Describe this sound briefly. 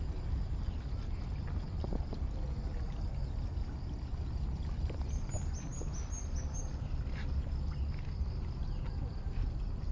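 Water running steadily into a tarpaulin-lined frog pond, a continuous pouring splash.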